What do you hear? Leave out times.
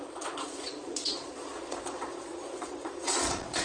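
Wheel lug nuts being threaded onto the studs and run down with a hand socket wrench: scattered small metal clicks and clinks.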